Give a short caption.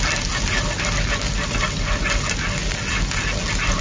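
Chopped scallion bulbs frying in hot oil in a nonstick pan, a steady light sizzle with fine, rapid crackles.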